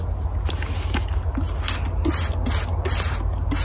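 Trigger spray bottle of 70% isopropyl alcohol squirted repeatedly into a mortar: a quick series of short, faint hisses, about two or three a second, starting about halfway in after some light handling ticks.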